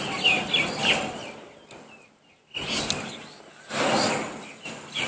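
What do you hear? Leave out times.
Eating by hand: rice mixed with the fingers on a metal plate and chewed, heard as three bursts of rustling noise with short pauses between them. Small birds chirp in the background.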